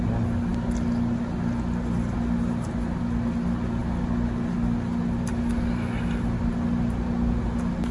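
Steady low mechanical hum with a rumble underneath, like a ventilation fan running, holding level throughout.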